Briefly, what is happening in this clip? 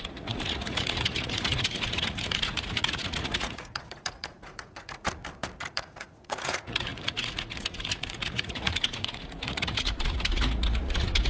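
Fast typing on computer keyboards: dense runs of key clicks in bursts, with two short pauses.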